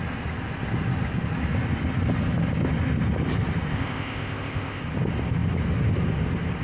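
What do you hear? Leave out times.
Low, steady rumble of a rubber-tyred gantry crane working over a container train, mixed with wind buffeting the microphone.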